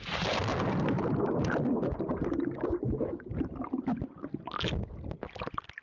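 Someone plunges into a swimming pool with the microphone going under: a splash, then loud muffled underwater rumbling and bubbling that thins out and drops away about five and a half seconds in, followed by choppy splashing as it comes back up near the end.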